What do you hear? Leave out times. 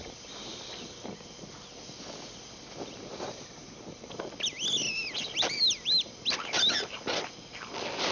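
Brazing torch flame hissing while bronze brazing rod and flux melt onto red-hot cast iron.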